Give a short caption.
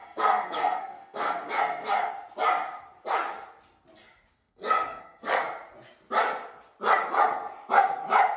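Dog barking excitedly and repeatedly in quick runs of sharp barks.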